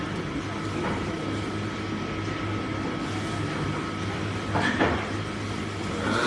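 A steady low hum, broken by a sharp knock about five seconds in and a short pitched sound that rises and falls near the end.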